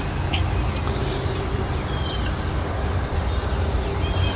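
Birds chirping now and then, short high calls, over a steady low outdoor rumble with a faint constant hum.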